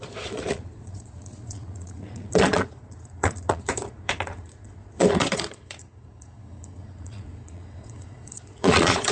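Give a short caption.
Plastic toiletry bottles being handled and set down one by one into a clear plastic tub: about ten sharp clacks and knocks at irregular intervals, with softer rustling and tapping between, over a faint low hum.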